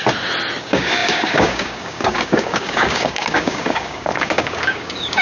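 Soft, irregular footsteps with scattered small clicks and knocks, someone moving quietly on a wooden deck.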